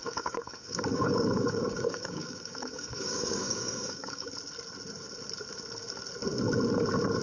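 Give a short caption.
Scuba diver breathing through a regulator underwater: a short hiss on each inhalation and a rumble of bubbles on each exhalation.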